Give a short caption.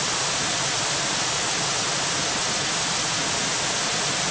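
Steady, even hiss of static from a nest camera's audio feed, unchanging throughout.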